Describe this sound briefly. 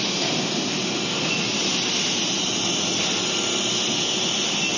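Steady hiss and hum of a running PVC profile extrusion line: conical twin-screw extruder, die and vacuum calibration and cooling table at work.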